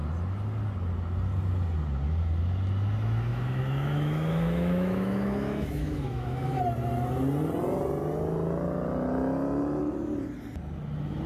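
Performance car engines accelerating away one after another: one engine's pitch climbs steadily for several seconds, drops at a gearchange about five and a half seconds in and climbs again. A second car revs up near the end.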